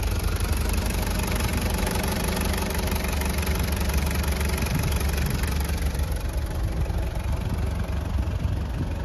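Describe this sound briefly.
Toyota HiAce KZH106's 1KZ-TE 3.0-litre four-cylinder turbodiesel starting and running, heard from the cab.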